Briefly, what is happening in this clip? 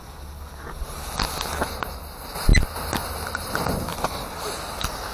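Small round ground fireworks burning with hissing sparks.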